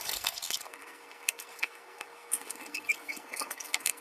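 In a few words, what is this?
cardboard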